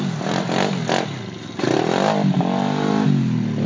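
110cc pit bike's single-cylinder four-stroke engine revving up and down while being ridden. It gets louder about halfway through, and the revs drop near the end.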